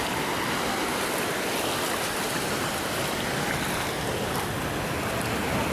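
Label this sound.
surf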